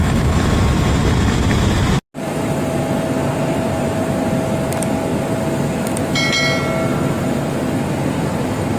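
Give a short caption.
Steady drone of a parked jet airliner on the apron.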